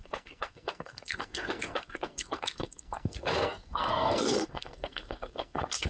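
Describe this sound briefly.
Close-miked mukbang eating: a person chewing and biting food from a spicy hot pot, many quick crunching clicks, with a few longer slurps of noodles in between.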